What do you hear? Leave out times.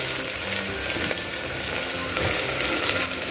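Sliced onions sizzling steadily as they are dropped by hand into hot coconut oil in a pressure cooker.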